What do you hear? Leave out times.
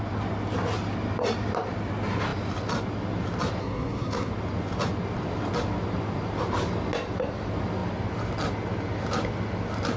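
Knife chopping on a cutting board.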